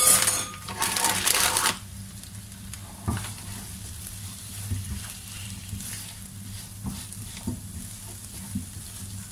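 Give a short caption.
Cubed potatoes and spices frying in oil in a steel pan: a steady faint sizzle with scattered light scrapes and taps from a silicone spatula turning them.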